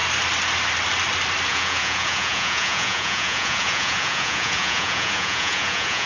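HO scale model freight train rolling past: a steady rushing hiss of many small metal wheels on the rails, with a low steady hum underneath.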